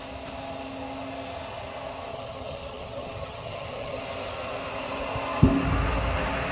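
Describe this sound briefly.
Steady hiss of water rushing out through the opened hose and tank plumbing as the well's pressure tank drains.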